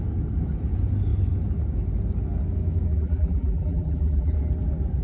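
Steady low cabin rumble of an Airbus A321neo taxiing after landing, with its engines at idle and its wheels rolling over the taxiway. A faint steady hum runs under the rumble.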